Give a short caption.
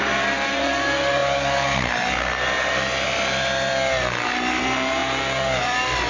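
Miniature Aircraft Stratus RC helicopter's engine and rotor running hard through 3D manoeuvres.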